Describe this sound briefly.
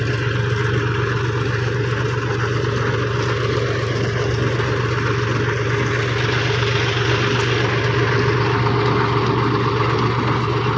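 Tractor engine running steadily while it pulls a potato digger through the ground, with the digger's noise as it lifts soil and potatoes.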